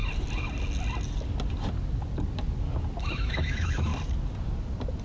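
Spinning fishing reel whirring in short spells, about three times, as line goes out and is wound in on a hooked, fighting fish, over a steady low rumble of wind and water against the small boat.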